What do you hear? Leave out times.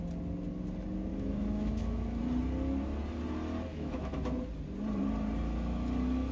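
Ford Mustang GT's 4.6-litre two-valve V8 accelerating through the gears of a manual gearbox, heard from inside the car.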